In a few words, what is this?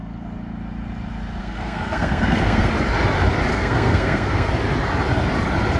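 freight train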